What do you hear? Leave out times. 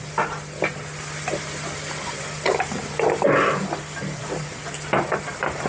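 Glass spice jars and a metal spoon being handled on a counter beside a wooden mortar: scattered small clinks and taps.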